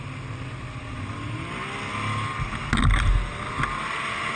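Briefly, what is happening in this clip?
Yamaha snowmobile engine running under way, its pitch rising and falling with the throttle.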